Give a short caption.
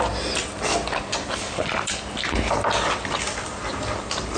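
Hands squishing and scooping watery soaked rice (panta bhat) from steel plates, with chewing and scattered small clicks and wet smacks of fingers against the metal.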